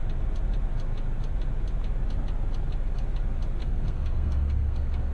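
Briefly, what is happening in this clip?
Heavy rigid truck's diesel engine running, heard from inside the cab as a steady low rumble.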